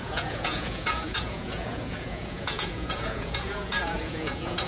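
Food sizzling on a hibachi steakhouse's teppanyaki griddle, with about a dozen sharp, irregular clinks and scrapes of the chef's metal utensils against the hot plate.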